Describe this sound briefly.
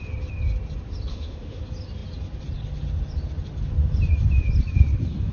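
Outdoor ambience.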